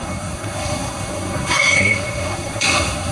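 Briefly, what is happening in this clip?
Chopsticks and a metal spatula clicking, tapping and scraping against a nonstick frying pan as pieces of fried egg are turned. Scattered sharp knocks.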